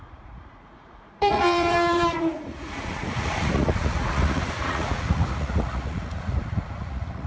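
A passing train sounds its two-tone horn, a higher note then a lower one, for about a second, then runs past with a loud rush and rumble of wheels on the rails.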